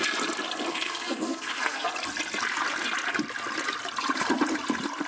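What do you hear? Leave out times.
Toilet flushing.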